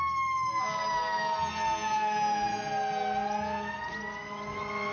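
Fire engine siren wailing: one slow sweep that falls in pitch for about three seconds and then rises again, over a steady low hum.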